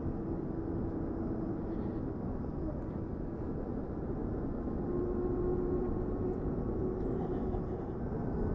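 Steady wind and tyre noise from a Zero SR electric motorcycle being ridden, with a faint thin whine from its electric drive that changes pitch a couple of times.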